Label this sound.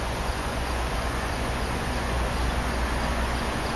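insects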